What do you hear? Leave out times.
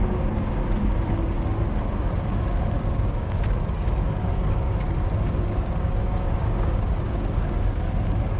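1942 Fordson Model N's 4.4-litre four-cylinder petrol/TVO engine running steadily under load, pulling a two-furrow trailed plough through the ground.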